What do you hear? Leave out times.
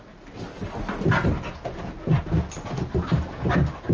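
Two dogs play-fighting, a Labradoodle and a small white dog.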